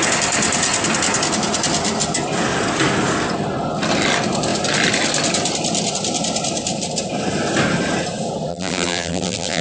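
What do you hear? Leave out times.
Automatic chain link fence making machine running, a steady, rapid mechanical clatter of its wire-weaving mechanism as it forms the diamond mesh.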